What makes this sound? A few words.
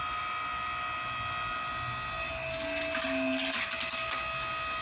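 log splitter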